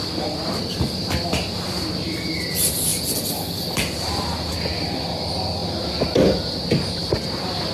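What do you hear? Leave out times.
Handling noise as the camera is moved over the rug.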